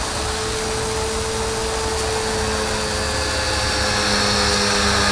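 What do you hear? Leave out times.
Align T-Rex 450 Pro electric RC helicopter in flight at a distance: a steady pitched hum from its brushless motor and rotors, drifting slightly in pitch.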